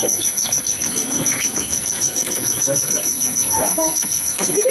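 Insects trilling steadily: a high, even pulsing about six times a second over a steady high whine. The end of a rooster's crow cuts off right at the start, and a short sharp click comes about four and a half seconds in.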